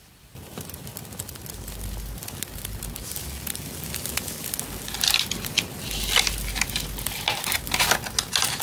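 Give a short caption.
Paper handling: sticker sheets and memo-pad paper rustling and crinkling.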